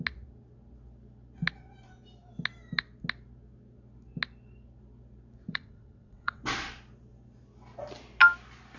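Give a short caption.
About a dozen sharp, irregular clicks or taps.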